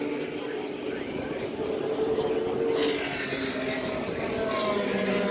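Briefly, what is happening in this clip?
IndyCar race cars' twin-turbo V6 engines running past on the track, their pitch falling as each car goes by, over crowd chatter.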